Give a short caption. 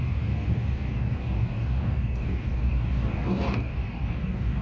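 Steady low rumble of a car's engine and tyres on a wet, waterlogged road, heard inside the cabin.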